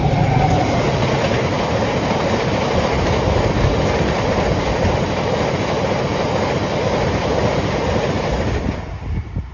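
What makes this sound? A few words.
freight train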